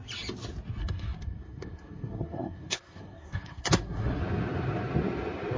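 York rooftop HVAC unit being powered on for cooling: two sharp clicks about a second apart over a steady low rumble, after which a steady whooshing hum comes up.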